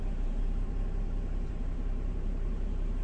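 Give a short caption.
Solaris Urbino 15 city bus slowing.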